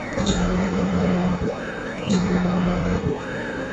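Audio tone of a vegetative resonance test (VRT) electropuncture measuring device: a faint tone sweeps quickly up in pitch, then levels off and wavers as the reading settles, three times in a row, the first two ending in a click. A low steady hum sounds between the sweeps.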